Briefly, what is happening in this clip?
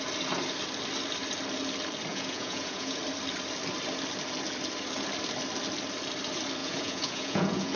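Tap water pouring steadily into a metal bowl of duck eggs in a stainless-steel sink.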